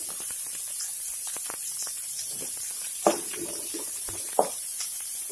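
Chopped onions sizzling in hot mustard oil in a metal kadhai, stirred with a wooden spatula that scrapes and taps against the pan, with two louder knocks about three seconds in and again a second and a half later.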